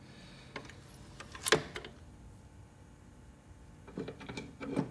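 Bolts and a cast-iron mower-deck spindle housing being handled and fitted from under the deck: a sharp metal click about two seconds in, then a few softer knocks and another sharp click near the end, with quiet between.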